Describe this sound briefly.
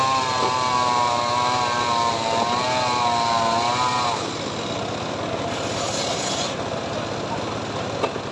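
Homemade circular sawmill ripping a mahogany log into boards.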